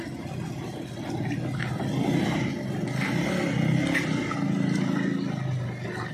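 Wet cement being stirred by hand with a wooden stick in a plastic bucket, with scattered scraping clicks. Under it, a low engine rumble swells about one and a half seconds in and eases off near the end.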